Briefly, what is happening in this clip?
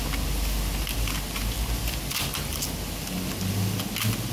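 Irregular light clicks and taps of plastic as a disassembled keyboard's case and membrane circuit sheet are handled and pressed into place, a few sharper clicks standing out.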